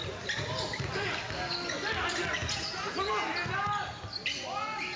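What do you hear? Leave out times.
Live basketball game sound in a large indoor gym: a ball bouncing on the hardwood court, with players and spectators calling out.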